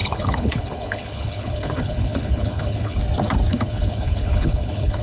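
Water lapping at the side of a fishing boat, with a few light knocks and clicks from handling a catfish jug line at the gunwale, the loudest about three and a half seconds in.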